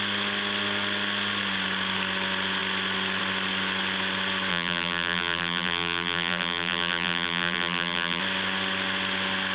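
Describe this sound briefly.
Skywalker X8's Turnigy G-32 brushless motor and propeller running on the ground, heard muffled from a mic inside the fuselage.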